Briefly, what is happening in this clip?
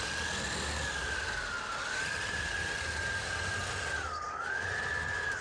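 Whine of an electric 6x6 RC truck's brushless motors and drivetrain driving rubber tracks.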